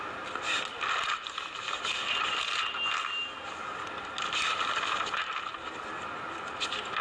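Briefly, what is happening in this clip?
Pages of a thick hardbound book being leafed through: irregular paper rustles and light clicks as the pages turn.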